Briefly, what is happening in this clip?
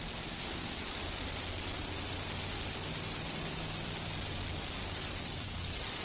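Supercharged V8 engine of a custom chopper motorcycle running very loud and being revved, so loud the recording is overloaded.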